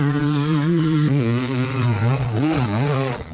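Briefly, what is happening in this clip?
Two-stroke motocross bikes revving hard and shifting through the gears on a dirt track, the engine pitch climbing and dropping again and again. The sound breaks off abruptly a few times where one riding clip cuts to the next.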